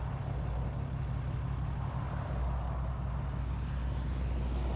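Steady wind and road noise from travelling along a street, with a constant low hum underneath and no separate events.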